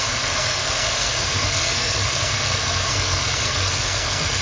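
Ground beef and onions sizzling steadily in a cast-iron Dutch oven on the stove, an even hiss with a low hum underneath.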